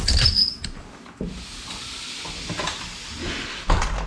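Handling knocks as the small FPV drone's camera is set down and moved on a hard floor: a loud thump at the start, a few smaller knocks and a soft rub, then another loud thump near the end.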